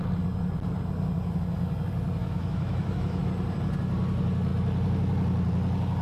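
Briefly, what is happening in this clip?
Street drag cars accelerating hard: the engine pitch climbs, drops back at gear changes and climbs again, in two passes split by an abrupt cut.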